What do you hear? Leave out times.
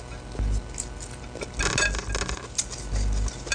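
Eating rice and sambal by hand from a plate: sharp clicks and scrapes of fingers and food against the plate, several times, with chewing between. A low hum comes and goes underneath.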